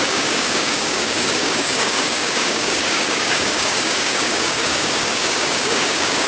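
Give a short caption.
Small waterfall pouring steadily down a rock face and splashing onto the rocks and pool below, a constant, even rush of water.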